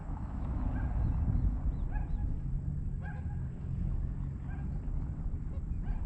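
A bird calling over and over, short arched cries roughly once a second at uneven intervals, over a steady low rumble.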